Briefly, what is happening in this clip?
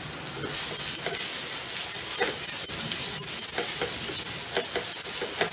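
Minced garlic sizzling in a little oil in a wok.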